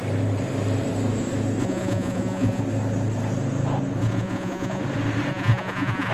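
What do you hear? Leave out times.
Fire truck with a two-stroke Detroit Diesel V8 engine driving past.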